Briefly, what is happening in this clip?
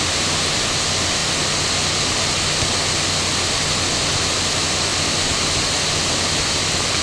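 Steady background hiss with a faint low hum underneath; no other distinct sound.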